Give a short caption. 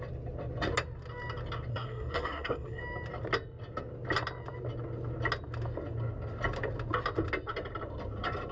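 Race car engine idling steadily, heard from inside the cockpit, with frequent clicks and rattles from the cabin.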